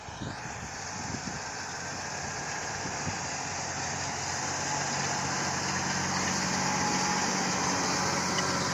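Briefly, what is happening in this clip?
John Deere tractor engine working under load as it pulls a Väderstad Carrier disc harrow, with the rush and rattle of the harrow's discs and packer going through the soil.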